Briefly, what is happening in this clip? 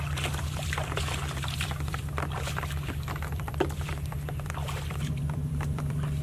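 Bare feet stepping and rustling through wet grass and shallow water.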